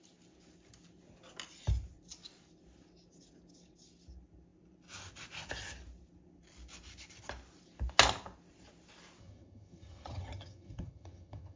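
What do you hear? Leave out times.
Serrated knife sawing through a tomato on a wooden cutting board: a series of short rasping strokes, with a few sharp knocks on the board.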